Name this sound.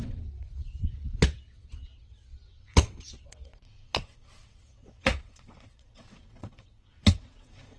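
digging tool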